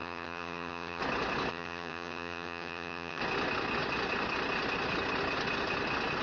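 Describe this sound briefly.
A vehicle's engine running steadily, heard from inside the vehicle, as a constant even drone.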